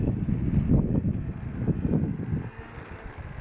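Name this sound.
wind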